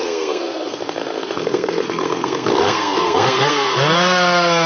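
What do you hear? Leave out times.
Ported Stihl 031 AV two-stroke chainsaw bucking a log into rounds.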